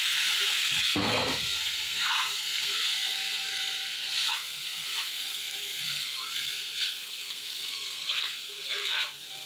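Boiled chowmein noodles and vegetables sizzling in a hot non-stick wok as a spatula tosses and stirs them, with a steady hiss, several short scraping strokes and one louder knock about half a second in.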